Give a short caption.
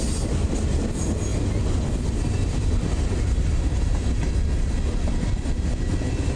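Freight train of boxcars, covered hoppers and gondolas rolling past at close range: a steady rumble of steel wheels on the rails.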